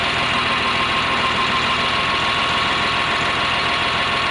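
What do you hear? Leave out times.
Caterpillar 950H wheel loader's six-cylinder diesel idling steadily with a misfire. The mechanic puts the misfire down to one faulty injector that is not firing properly.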